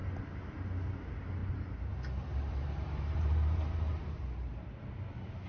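Low rumble and hum of a moving cable car gondola, heard from inside the cabin. It swells to its loudest about three seconds in, then eases off.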